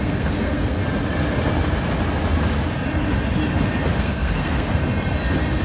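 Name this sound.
freight train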